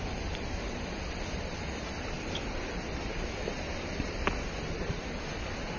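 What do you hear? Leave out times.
Steady outdoor ambience, an even rushing noise.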